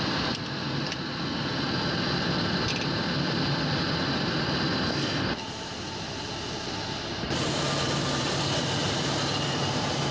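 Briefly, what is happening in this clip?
Toyota 7K 1.8-litre carburetted four-cylinder petrol engine idling steadily during a tune-up, its idle being set at the carburettor.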